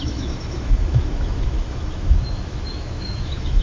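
Outdoor background noise: an uneven low rumble of wind and handling on a camcorder microphone, with a faint high thin call, likely a bird, about halfway through.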